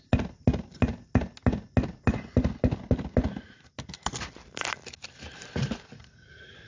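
Rubber mallet striking a new plastic bushing down into the steel hub of a Cub Cadet GTX1054 riding mower's front wheel, driving the tight-fitting inner bushing into place. About a dozen evenly paced blows, roughly three a second, then a few lighter knocks about three seconds in.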